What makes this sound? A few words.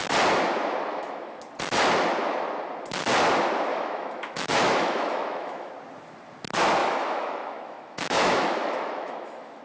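rifle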